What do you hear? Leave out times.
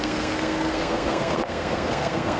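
Camouflaged military off-road vehicle driving on a gravel dirt track: a steady engine hum whose pitch slowly rises, under a heavy rumble of road and wind noise.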